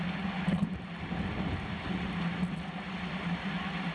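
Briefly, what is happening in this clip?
Steady wind and road noise on a handlebar-mounted camera's microphone while riding a road bike at race speed, a constant rushing with a low hum underneath.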